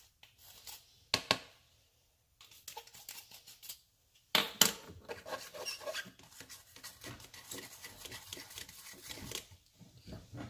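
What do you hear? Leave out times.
Hands crushing something dry and crumbly by hand, making irregular crackling, crinkling and scraping.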